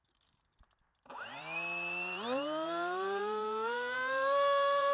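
RC plane's electric motor and propeller spinning up for launch, heard through the plane's onboard camera. About a second in, a loud whine starts and rises in pitch for a few seconds, then holds steady at full throttle.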